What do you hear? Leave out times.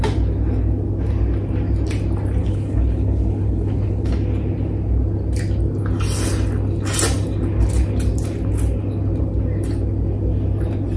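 Someone eating noodles: a spoon and fork clinking and scraping against a ceramic bowl and plate, with a few brief slurps, over a steady low hum.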